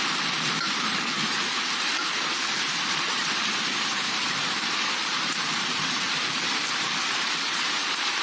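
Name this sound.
rain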